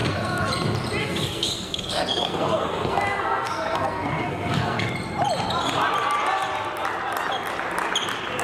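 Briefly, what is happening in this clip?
Basketball game sounds in a gym.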